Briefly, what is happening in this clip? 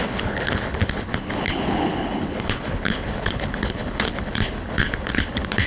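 Unifacial pressure flaking on white chert: a long run of small, sharp clicks and snaps as short flakes are pressed off the edge one after another, a stage in shaping a straight, sturdy scraper edge.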